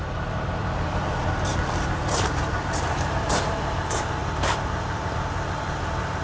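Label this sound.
outdoor ambience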